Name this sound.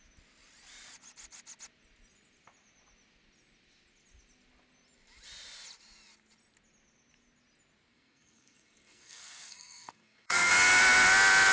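chainsaw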